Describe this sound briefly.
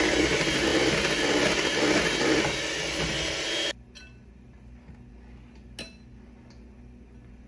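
Black+Decker electric hand mixer running, its beaters whirring through batter in a bowl.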